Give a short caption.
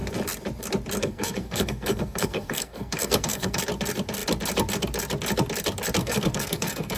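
Ratchet wrench clicking rapidly and steadily as it backs out the T50 Torx bolt that holds the seat-belt retractor.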